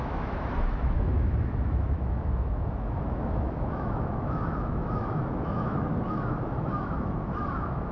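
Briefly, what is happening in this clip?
Steady city road traffic noise.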